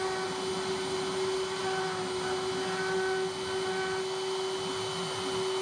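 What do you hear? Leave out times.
Bosch trim router on a Piranha desktop CNC running steadily with a high whine while its V-carving bit cuts letters into wood.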